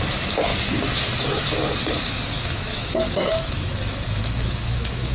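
Chopped onion, green chillies and ginger-garlic paste sizzling in oil in a steel kadai, with a steel spoon stirring and knocking against the pan a few times, the loudest pair of knocks about three seconds in. After that the frying sizzles on alone.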